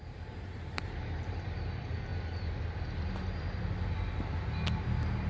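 Distant diesel freight locomotive running, a steady low engine rumble that grows slightly louder, with two sharp clicks, about half a second in and near the end.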